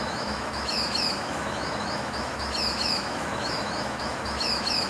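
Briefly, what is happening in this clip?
Pied falconets calling.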